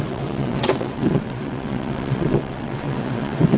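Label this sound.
windshield wiper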